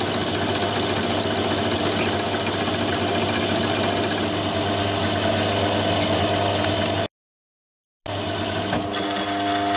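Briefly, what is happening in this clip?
Myford ML7 lathe running with an end mill in the chuck, milling a slot in a metal component: steady motor and gear hum with cutting noise.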